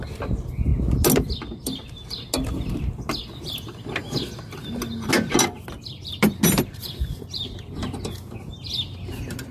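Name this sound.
hand tools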